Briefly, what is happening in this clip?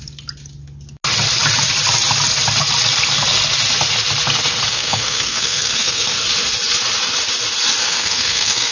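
Kitchen tap water running onto sorrel in a colander in a steel sink, in two long stretches of steady splashing.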